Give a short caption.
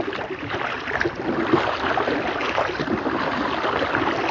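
Kayak paddling.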